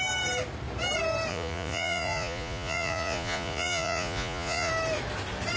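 Two-tone siren of a French fire engine, sounding one note about every second.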